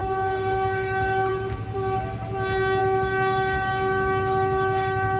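Train horn sounding a long, loud steady note as the train approaches, with a brief break a little over one and a half seconds in before it sounds again, over a low rumble.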